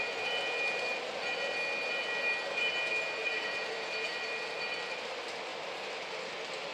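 O-gauge model freight trains rolling on three-rail track: a steady rumble and clatter of wheels, with thin high tones that come and go until about five and a half seconds in.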